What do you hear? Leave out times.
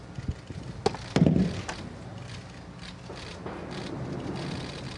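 Cloth rustling as a football jersey is pulled on over the head.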